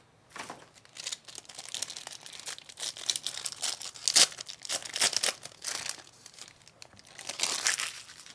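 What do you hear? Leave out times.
Sealed packaging of a Topps Tier One baseball card box being torn open.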